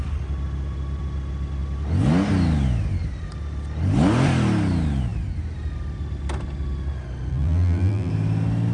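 Honda Gold Wing GL1800's flat-six engine starting, idling, and revved twice in quick blips, each rising and falling in pitch. Near the end the engine note climbs under load as the bike pulls away.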